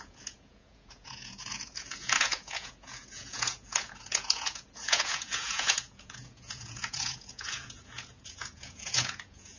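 Scissors cutting across the folded bottom of a brown kraft paper bag, a run of irregular short snips with paper rustling between them.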